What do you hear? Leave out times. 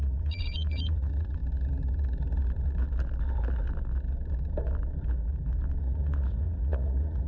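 Steady low rumble of wind buffeting a GoPro action camera's microphone while riding a bicycle, with tyre noise on the paved path.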